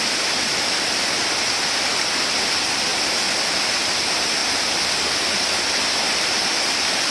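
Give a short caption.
Small waterfall pouring over a rock ledge into a pool: a steady, unbroken rush of falling water.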